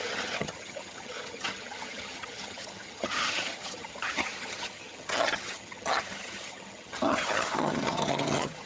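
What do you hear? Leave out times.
Hand trowel scraping and smoothing wet concrete on a slab, in irregular strokes with occasional sharp taps and wet slaps.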